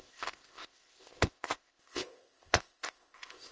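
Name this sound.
tearing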